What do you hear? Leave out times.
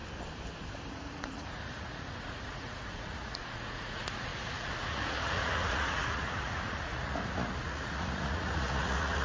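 Road traffic.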